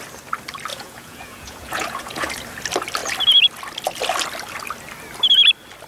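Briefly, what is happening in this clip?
Lake water splashing and trickling around a wooden boat, a scatter of small splashes and drips.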